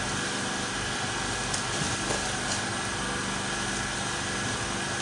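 Steady mechanical hum with a faint higher whine, and a few faint light clicks.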